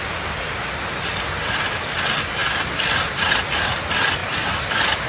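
Rhythmic rasping strokes, about three a second, starting about a second in, then a single sharp click near the end.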